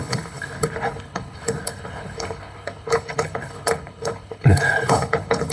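Scattered small plastic clicks and taps of fingers pushing and twisting the air-brake connector of a boiler's integral filling loop, trying to lock it into position, with a louder cluster of clicks about four and a half seconds in.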